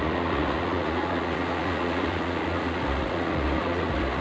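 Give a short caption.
Tractor-powered wheat thresher running while wheat straw is fed into it: a loud, steady mechanical din with a low, unevenly pulsing hum.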